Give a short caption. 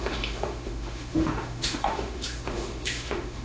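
Close-miked wet chewing, sucking and slurping of a juicy, peeled peach, an irregular run of smacks and squelches.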